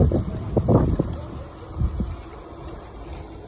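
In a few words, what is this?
wind noise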